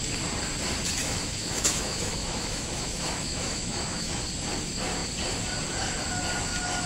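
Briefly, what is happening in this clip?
A steady, high-pitched chorus of insects trilling without a break, over low steady outdoor background noise.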